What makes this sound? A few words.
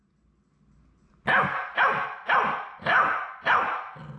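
puppy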